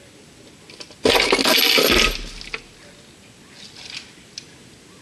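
Stump-pulling lever rig giving way under tension: the wire cable slips out of its Easy Grip clamp and the laminated timber beam falls, with a sudden loud crash and a clatter of steel chain lasting about a second, starting just over a second in. A few faint knocks follow.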